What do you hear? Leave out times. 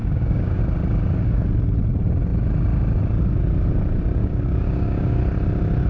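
Peugeot Métropolis three-wheeled scooter under way, its single-cylinder engine note rising and falling several times as the speed changes, under a heavy low rumble of wind on the microphone.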